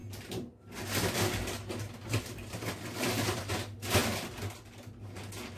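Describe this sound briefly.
Plastic bag crinkling and rustling as it is handled along with a cardboard cereal box.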